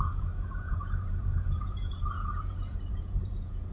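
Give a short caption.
Harbour ambience: a steady low rumble with faint insect chirping.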